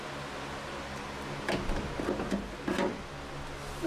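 Clicks and light knocks of hands working among the wires and connectors under a car's dashboard, a cluster of them about two to three seconds in, over a steady low hum.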